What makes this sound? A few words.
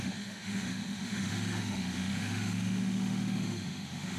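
truck engine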